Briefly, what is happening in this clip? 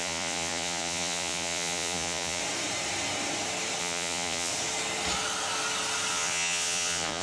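Rowenta vacuum cleaner running steadily: a constant rushing noise with a steady whine in it.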